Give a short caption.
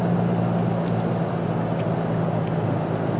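Road noise inside a moving car on a paved highway: a steady drone of engine and tyres.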